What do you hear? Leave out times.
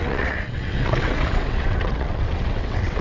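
Wind rushing over the camera microphone and tyres rolling over a dirt trail as a downhill mountain bike descends, with scattered knocks and rattles from the bike over bumps.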